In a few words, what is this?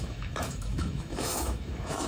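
noodle slurping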